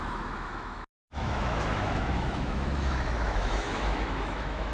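Cars passing on a road, a steady traffic rumble, with a car driving by close in the later part. The sound drops out completely for a moment about a second in.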